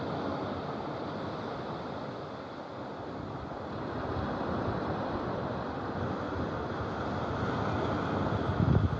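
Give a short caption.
Surf breaking on a sandy shore, a steady wash of noise that swells and eases.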